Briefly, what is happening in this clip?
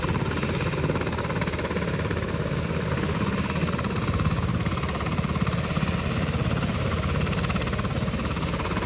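Helicopter running, a steady low drone with a rapid pulsing beat.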